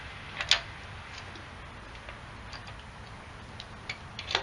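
Hand tool tapping metal on a Datsun L16 engine block while a piston is driven out of its bore past a rust ridge. There is one sharp knock about a second in, then a few lighter taps that come closer together near the end.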